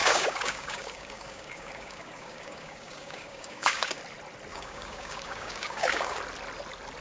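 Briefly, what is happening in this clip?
Shallow river water trickling and flowing steadily.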